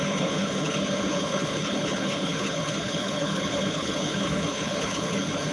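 Loud, steady hiss of untuned FM static playing through a Sony MHC-V7D party speaker, cutting off suddenly right at the end. It shows the amplifier is putting out sound again after its no-sound and protect fault was repaired.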